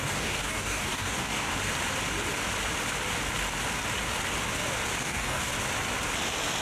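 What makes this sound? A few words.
fountain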